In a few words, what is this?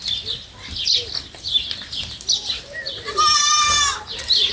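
goat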